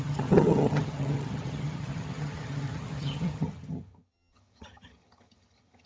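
A domestic cat purring steadily close up, a low pulsing rumble with a brief louder sound about half a second in. The purring stops abruptly about four seconds in, and only faint quiet sounds follow.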